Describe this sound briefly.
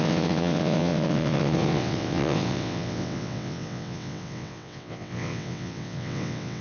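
Sand rail dune buggy's engine starting: a click.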